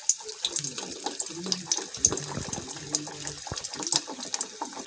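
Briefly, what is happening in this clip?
Potato pakoras in buckwheat-flour batter deep-frying in hot oil in an aluminium kadai: steady sizzling with a dense crackle of popping bubbles.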